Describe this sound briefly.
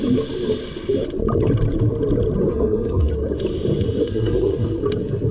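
Underwater sound of a diver's breathing.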